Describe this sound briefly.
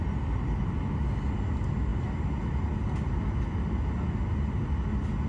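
Steady airliner cabin noise: a loud, even low rumble of engines and airflow with a faint steady whine above it.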